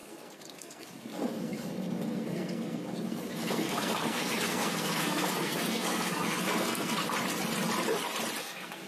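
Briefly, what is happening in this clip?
Water from a hose pouring and splashing into a washing machine's wash tub full of clothes, filling it for a rinse.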